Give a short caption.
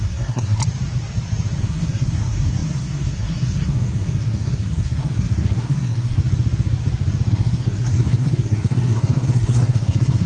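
An engine running steadily.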